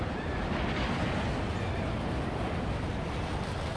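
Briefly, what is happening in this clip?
Traveling steel roller coaster train rumbling along its track, a loud, continuous rumble heavy in the low end.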